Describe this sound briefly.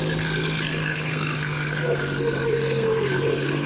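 Mahindra Arjun 555 DI tractor's diesel engine running steadily under load, with muddy water churning around the front wheels.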